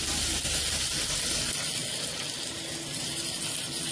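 Chicken pieces faintly sizzling in oil and curry powder in a hot frying pan, a soft, even hiss.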